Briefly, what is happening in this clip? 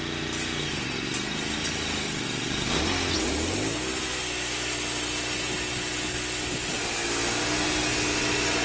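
Wood-Mizer LT35 band sawmill running steadily.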